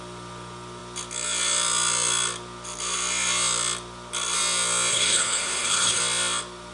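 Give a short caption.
Bench grinder running with a steady motor hum while a steel chisel is pressed against the grinding wheel in repeated passes, grinding away its beveled sides to form a fishtail. The grinding noise starts and stops with each pass.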